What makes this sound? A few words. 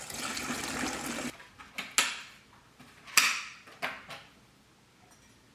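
water tap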